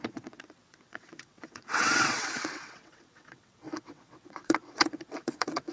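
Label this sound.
electric screwdriver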